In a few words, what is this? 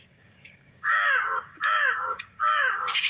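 crow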